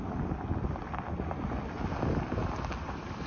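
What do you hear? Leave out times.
Ford F-350 with a 5.4-litre Triton V8 driving slowly past over gravel: engine running under the crunch of tyres on loose stone.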